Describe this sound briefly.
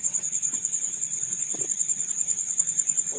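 A cricket chirping steadily in a fast, even high-pitched trill, with a few faint soft knocks underneath.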